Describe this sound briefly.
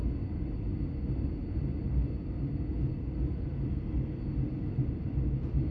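Cabin sound of a new Woojin-built Korail Line 3 electric multiple unit running along the track: a steady low rumble of wheels and running gear.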